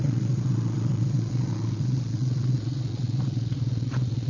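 A small engine running steadily at idle, a low, even drone with a fast pulse.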